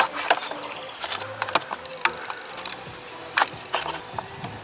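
Irregular sharp clicks and taps, about half a dozen, over a faint outdoor background.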